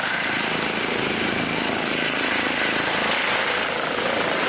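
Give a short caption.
Airbus Helicopters EC135 twin-turbine helicopter with a Fenestron ducted tail rotor taking off: steady, loud turbine whine and rotor noise as it lifts off the field and climbs overhead.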